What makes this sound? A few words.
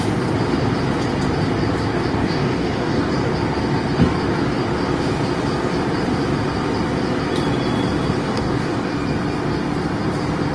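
forest ambience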